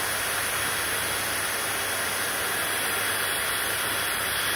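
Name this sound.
hair dryer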